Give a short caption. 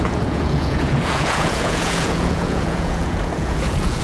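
Boat engine running steadily with a low hum, under wind on the microphone and water rushing along the hull.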